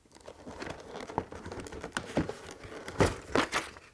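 Cardboard kit box handled and its lid pulled off: a run of irregular rustling and scraping of card on card, with the loudest scrapes about three seconds in.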